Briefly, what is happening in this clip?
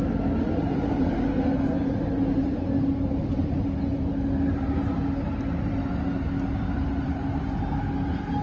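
Bombardier Innovia ART 200 metro train running, heard on board.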